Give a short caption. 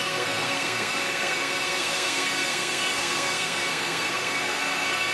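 CNC vertical machining center's spindle running at speed with its tool at an aluminium part: a steady whine of several tones over a broad hiss, with a few faint ticks.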